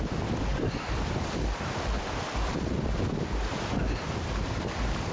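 Rushing whitewater rapids heard from a canoe in the current, with heavy wind buffeting on the microphone that comes as irregular low rumbles.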